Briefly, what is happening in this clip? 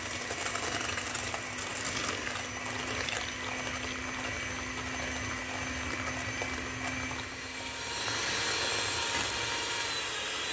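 Electric hand mixer running, its twin wire beaters whisking eggs and sugar in a stainless steel bowl, a steady motor hum.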